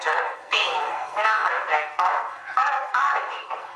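Speech only: one voice talking with short breaks, in the manner of a railway platform announcement.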